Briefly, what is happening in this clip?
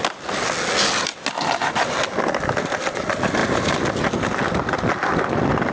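Skateboard urethane wheels rolling over concrete paving, broken by sharp clacks and knocks of the board on tricks and landings.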